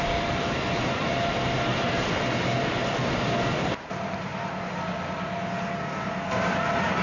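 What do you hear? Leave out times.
Motorboat engines running steadily with a constant whine, the sound shifting abruptly a few times.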